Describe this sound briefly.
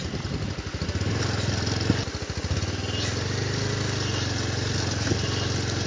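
Motorcycle engine running at low, even speed.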